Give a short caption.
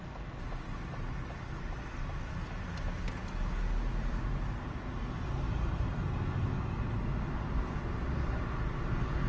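Low rumble of a car's engine and tyres in slow city traffic, heard from inside the cabin through a dashcam microphone.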